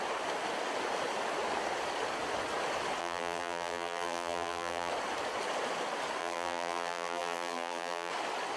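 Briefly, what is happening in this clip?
Fast-flowing creek running high, water rushing steadily over its rocky bed.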